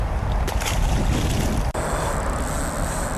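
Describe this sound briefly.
Wind buffeting the microphone on a windy riverbank, a steady low rumble.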